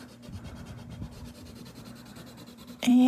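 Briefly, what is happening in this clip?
Coloured pencil scratching faintly on paper in quick, continuous shading strokes.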